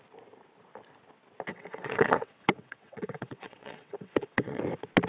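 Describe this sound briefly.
Rocks and gravel clattering and knocking against the nozzle of an M625 hand gold dredge as they are sucked in, picked up underwater.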